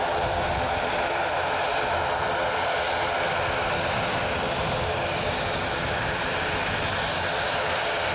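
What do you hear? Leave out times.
Twin turboprop engines of an ATR 72 airliner running, a loud, steady propeller drone with no marked rise or fall.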